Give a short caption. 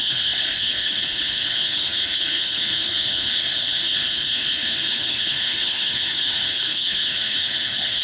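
Cicadas singing in a dense, continuous chorus.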